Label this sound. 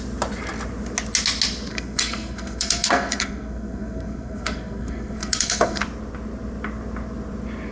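ratchet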